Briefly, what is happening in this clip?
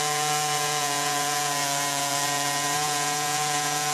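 Two-stroke UDT gasoline chainsaw running.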